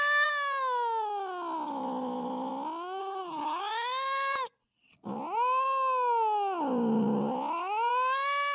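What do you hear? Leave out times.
Cat caterwauling in a fight.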